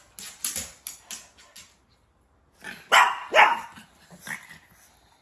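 A dog barks twice in quick succession about three seconds in, then once more, more weakly, a second later. Before the barks come a run of short rustling, scuffling noises.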